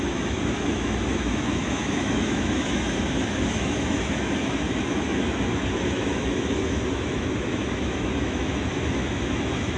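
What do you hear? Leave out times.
Freight cars of a sand train rolling past: covered hopper cars.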